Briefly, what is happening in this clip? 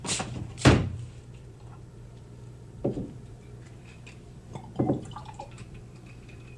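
Scattered knocks and thuds of objects being handled and set down in a kitchen, about a dozen short hits at uneven intervals, over a steady low hum.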